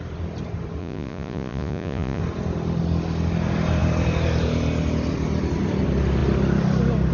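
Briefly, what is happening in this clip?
Motor vehicle engines running steadily.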